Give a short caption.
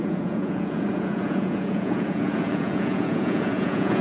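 Diesel locomotive pushing a wedge snowplow through deep snow: a steady rumbling rush of engine and thrown snow that grows louder and brighter as it nears.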